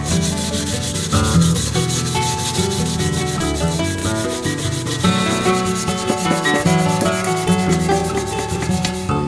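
Iron paella pan being scrubbed by hand with rapid back-and-forth strokes, scouring off the burnt-on black crust left from cooking over a wood fire.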